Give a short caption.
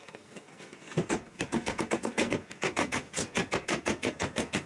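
Installation rope being pulled out of the channel of a rubber rear-window gasket, chattering against the rubber in bursts of rapid rattling clicks. It is rolling the gasket lip over the body's pinch weld to seat a 1968 Ford Mustang's rear glass.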